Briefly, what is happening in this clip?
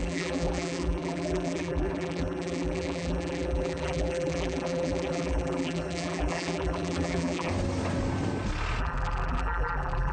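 Truck sound with several long, held horn notes sounding together over a steady low engine rumble.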